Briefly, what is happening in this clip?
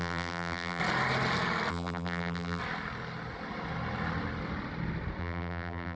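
Avro Lancaster bomber's four Rolls-Royce Merlin piston engines running as it flies past overhead.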